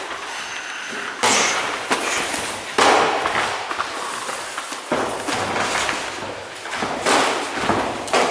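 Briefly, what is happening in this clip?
Gloved punches and kicks landing during kickboxing sparring: a string of sharp thuds and slaps at irregular intervals.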